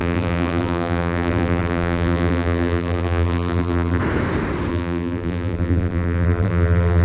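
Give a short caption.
Road traffic: a steady rush of passing car noise that swells and eases.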